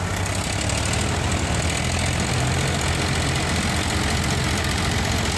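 Several tractors' diesel engines running together under heavy load, pulling a loaded fodder trolley through soft mud, a loud, steady low drone.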